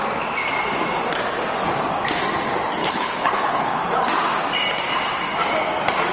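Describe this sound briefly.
Scattered thuds and taps echoing in a large indoor hall over steady background noise, the sounds of a jianzi (kicked shuttlecock) match: kicks on the shuttlecock and footfalls on the court.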